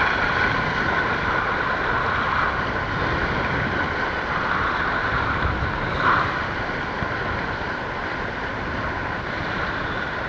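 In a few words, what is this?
water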